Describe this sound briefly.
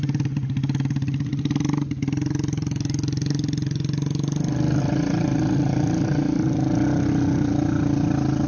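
Trail motorcycle engines running at a fairly steady speed.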